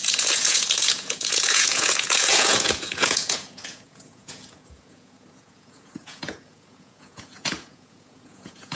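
Foil wrapper of a Bowman baseball card pack crinkling and tearing open for about three and a half seconds. After it come a few faint soft clicks as the trading cards are slid one behind another.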